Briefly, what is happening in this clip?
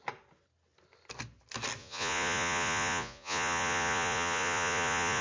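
Impact wrench hammering on a seized lower control arm bolt in repeated trigger bursts.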